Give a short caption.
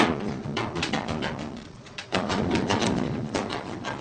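Hand aviation snips cutting galvanized sheet-metal ductwork: a steady run of sharp crunching snips, with the thin steel sheet rattling and clanking as it is cut, broken by a few short pauses.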